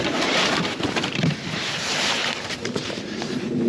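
Snow brush sweeping and scraping wet snow off a truck's windshield: an uneven brushing hiss with scattered knocks of the brush, one sharper knock about one and a half seconds in.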